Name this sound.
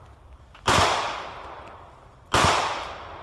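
revolver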